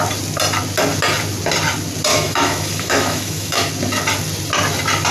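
Metal spatula stirring and scraping a chilli-spice paste frying in oil in a metal frying pan, about two strokes a second, with the oil sizzling underneath.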